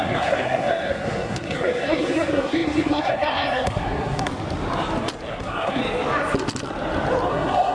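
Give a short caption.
Players shouting and calling across a large indoor football hall, with sharp thuds of the ball being kicked now and then.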